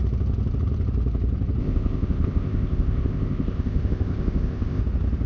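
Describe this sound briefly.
Can-Am Outlander XMR 1000 ATV's V-twin engine running steadily through its Yoshimura exhaust, a loud, even, low pulsing with no clear revving.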